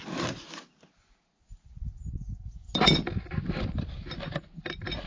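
A cardboard box and its packing wrap rustling as a shower mixer tap is unpacked. About three seconds in the metal tap and fittings knock and clink, followed by a few smaller clicks of handling.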